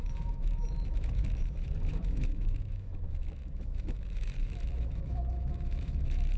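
Chevrolet Celta driving, heard from inside the cabin: a steady low rumble of engine and road noise, a little stronger after about three seconds.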